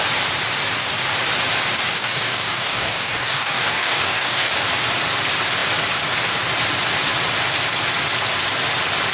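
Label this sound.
rain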